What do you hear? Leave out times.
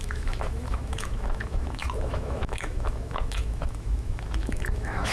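Close-up chewing and crunching of Cheetos-crumb-coated cheese balls, with irregular crisp crackles and wet mouth sounds.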